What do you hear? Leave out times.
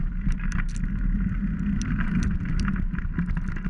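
Mountain bike rolling along a trail: steady wind rush on the microphone over tyre noise, with frequent clicks and knocks from the bike rattling over rough ground.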